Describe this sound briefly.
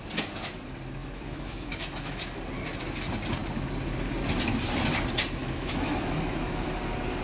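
Automated side-loader garbage truck with an Amrep Octo arm, its engine running steadily while the hydraulic arm lifts carts and tips them into the hopper. Repeated bangs and clunks come from the carts being shaken out and set back down, and the engine swells louder at times as the arm cycles.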